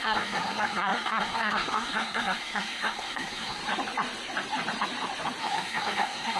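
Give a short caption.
A flock of birds calling over one another in a dense, busy chatter.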